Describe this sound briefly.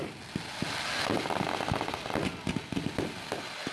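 Aerial fireworks shells bursting with repeated sharp bangs.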